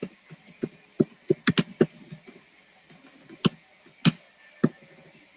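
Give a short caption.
Sparse, irregular clicks of a computer keyboard.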